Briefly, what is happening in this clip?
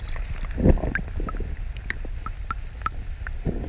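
Water sloshing and gurgling around a camera held at and below the surface, muffled, with a steady low rumble and a few sharp knocks and splashes.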